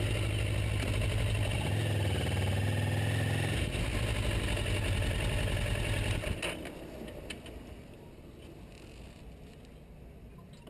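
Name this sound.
motorcycle engine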